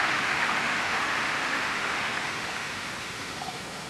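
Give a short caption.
A congregation applauding.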